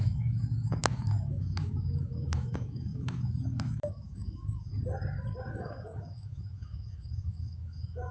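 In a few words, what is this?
chirping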